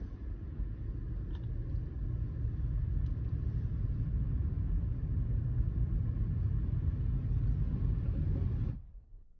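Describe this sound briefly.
Low, steady rumble of a car driving on a wet road, heard from inside the cabin.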